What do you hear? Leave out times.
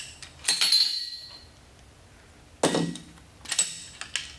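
Steel parts of a frac pump valve seat puller clanking and clinking, many separate strikes, some ringing.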